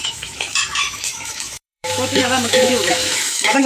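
Sliced onions sizzling in hot ghee and oil in a large aluminium pot, with a metal ladle stirring and scraping against the pot. The sound drops out completely for a moment just before the middle.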